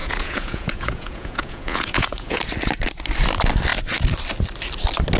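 Packaging being torn open and crinkled by hand: an irregular run of crackles and rustles that gets busier from about two seconds in.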